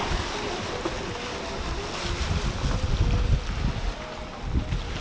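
Wind buffeting a camera microphone held out of a moving vehicle's window, in uneven low gusts that grow heavier about halfway through, over the noise of tyres on a wet gravel road.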